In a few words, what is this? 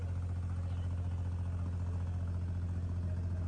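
boat engine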